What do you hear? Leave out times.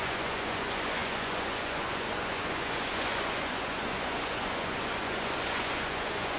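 Steady hiss of ocean surf on a beach.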